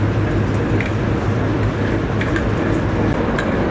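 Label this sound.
diesel locomotive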